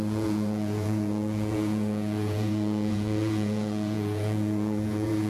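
Seaplane's propeller engine droning steadily in cruise, heard from inside the cabin, with a slow regular pulsing a little more than once a second.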